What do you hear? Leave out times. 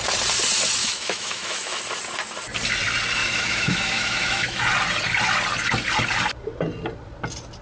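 Rice being washed in a stainless steel bowl at the kitchen sink: metal clinks and rice being stirred.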